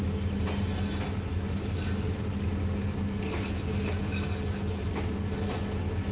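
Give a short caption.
GEA-class diesel-electric locomotive No. 4532 running with a steady low engine drone as its train moves along the platform.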